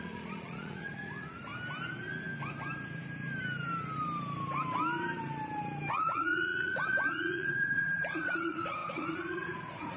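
Police patrol escort sirens: a long wailing tone that climbs quickly, holds high, then slides slowly down, cycling several times, overlaid with many short rising whoops at different pitches from more than one siren. It is loudest about two-thirds of the way through, over a low rumble of passing traffic.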